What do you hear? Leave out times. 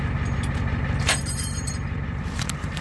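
Tow truck engine idling with a steady low throb.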